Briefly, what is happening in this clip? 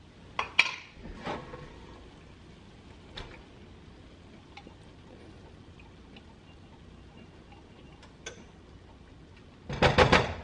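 Scattered clinks and knocks of a utensil against a glass mason jar and a ceramic-coated pan as caramelized onions are scooped into ground pork.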